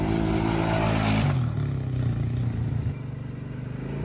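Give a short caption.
2018 Polaris Sportsman 570 ATV, its single-cylinder engine revving hard as it accelerates and passes close by, rising and falling in pitch with each pass.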